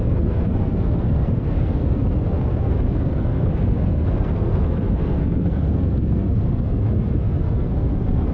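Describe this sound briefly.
Wind buffeting the microphone of a Yamaha MT-07 motorcycle at a steady cruise, with the bike's 689 cc parallel-twin engine running underneath at an even pace.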